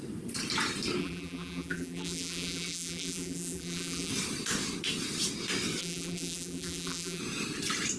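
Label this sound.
safety razor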